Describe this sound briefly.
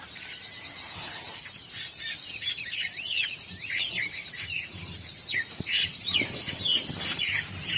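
Many wild birds chirping with short, mostly falling calls, over a steady high insect drone.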